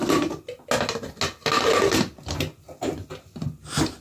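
Aluminium pressure cooker lid being twisted onto its pot to lock it: an irregular run of metal scraping and clattering as the lid handle is worked round towards the pot handle.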